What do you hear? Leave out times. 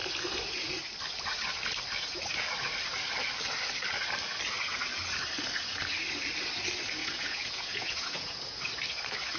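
Forest ambience: insects keep up a steady high-pitched drone, with faint trickling water and scattered light knocks and taps.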